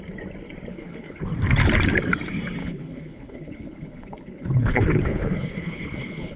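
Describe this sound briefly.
Scuba breathing through a regulator underwater.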